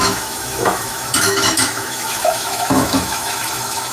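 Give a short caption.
Kitchen tap running into a stainless-steel sink while hands rinse something under it, with several light knocks and clinks against the sink.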